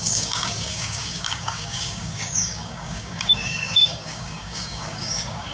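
Newborn macaque giving faint, short, high squeaks, with a few sharp clicks; the loudest is a pair of clicks with a brief high ringing tone about three and a half seconds in.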